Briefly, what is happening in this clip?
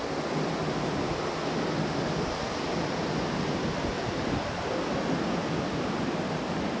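Ocean surf breaking and washing over rocks, a steady rush, with wind buffeting the microphone.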